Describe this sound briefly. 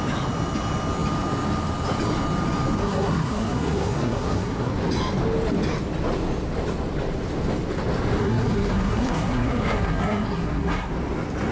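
NYC subway train running along elevated track, heard from on board: a steady rumble of steel wheels on the rails.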